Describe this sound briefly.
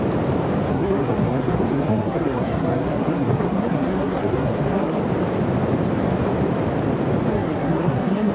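Floodwater of a swollen river rushing steadily through rapids: a constant, even rush of water.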